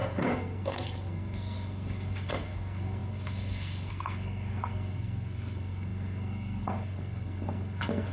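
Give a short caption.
Scattered clicks and knocks of hands working with a knife, an aluminium pot and a tin can of tomato paste over a steady low hum.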